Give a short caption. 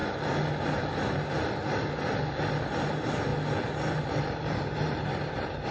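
Handheld gas torch burning with a steady, rushing flame as it heats a crucible.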